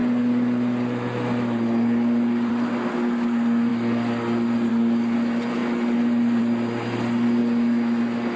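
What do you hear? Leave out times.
Electric lawn tractor's Motenergy ME1004 motor and spinning mower blades running under cutting load, a steady loud hum.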